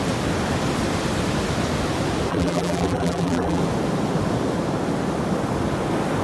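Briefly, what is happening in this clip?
Ocean surf: a steady rush of breaking waves and shallow wash running up the sand, swelling slightly in level now and then.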